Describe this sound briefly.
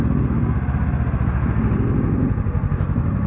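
Motorcycle engine running at idle close by, a steady low rumble.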